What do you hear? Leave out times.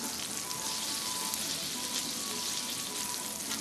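Food sizzling steadily on a teppanyaki iron griddle.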